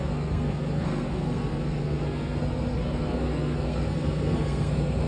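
A steady low mechanical hum under a constant hiss.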